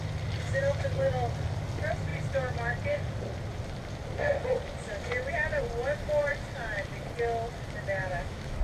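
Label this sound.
voice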